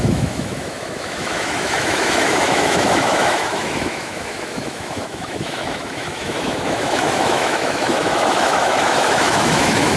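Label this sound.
sea waves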